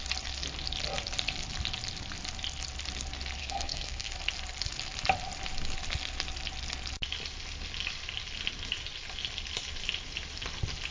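Shrimp croquettes shallow-frying in olive oil: a steady, dense crackling sizzle. A spoon knocks against the pan a few times as they are turned.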